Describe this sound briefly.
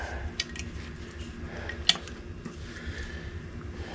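Metal clicks and knocks from a Honda Helix scooter's front brake caliper being squeezed with pliers and worked onto the disc by hand.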